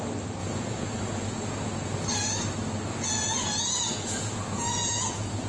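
A kitten mewing: a few short, high-pitched mews one after another over about three seconds.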